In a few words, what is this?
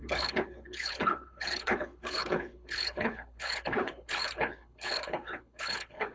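ratchet wrench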